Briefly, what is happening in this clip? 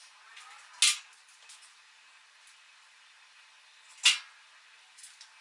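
Handling noise while a small wooden block is set in place on a CNC spoilboard.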